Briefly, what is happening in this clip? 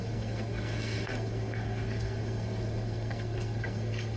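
Jeweler's screwdriver turning the small screws of a Canon 7 rangefinder's shutter speed dial as they are tightened.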